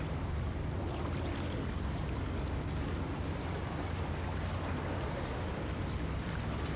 尖山海濱公園, Huxi Township - In the bank
In the bank, Sound of the waves
Zoom H2n MS +XY